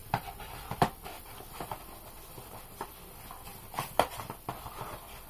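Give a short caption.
Light, scattered clicks and taps of small objects being handled by hand.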